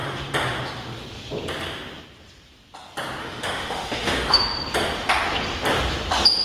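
Table tennis ball clicking off bats and the table in a doubles rally: a few hits, a short lull about two and a half seconds in, then a quick exchange of about two clicks a second.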